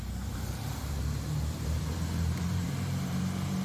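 A motor vehicle's engine running steadily, a low hum.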